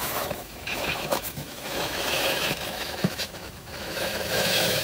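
Paper towel rustling and crinkling as it is handled and laid over the seed, in several swells, with a few light taps.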